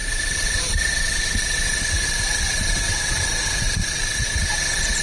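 Evening insect chorus: several insects trilling in steady, high-pitched tones on different pitches. Near the end another starts a rapid pulsed chirp, about nine a second. A few faint low thumps, the loudest about half a second in.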